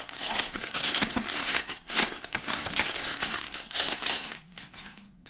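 Plastic packaging bag crinkling and rustling as it is pulled off a part. The dense crackling stops about four and a half seconds in.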